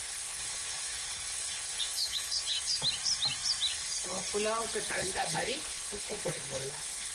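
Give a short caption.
Grated zucchini sizzling steadily in a stainless steel pan, stirred with a spatula in several short bursts of quick scraping strokes. A few sharp knocks come from the pan.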